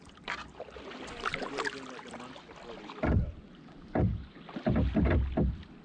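Kayak paddle strokes in calm river water: soft dipping and dripping, then a run of four or five louder splashing strokes about halfway through.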